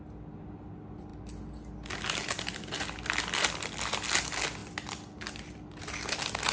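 Thin clear plastic pouches crinkling as hands handle earrings and slip them into the bags, starting about one and a half seconds in. Before that there is only a faint steady hum.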